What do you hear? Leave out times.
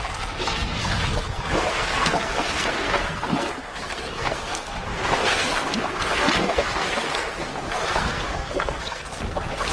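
Water splashing and swishing around a kayak in irregular strokes, over a steady low rumble of wind on the microphone.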